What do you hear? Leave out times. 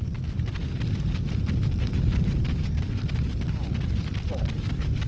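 Heavy wind buffeting on the microphone.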